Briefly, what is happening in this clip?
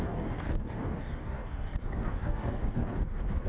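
Wind buffeting a GoPro's microphone as a mountain bike rides fast down a dirt singletrack, with scattered knocks and rattles from the bike and tyres over bumps.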